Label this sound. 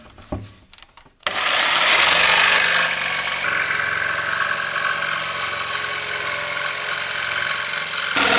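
jigsaw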